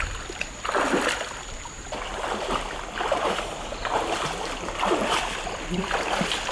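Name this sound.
water splashing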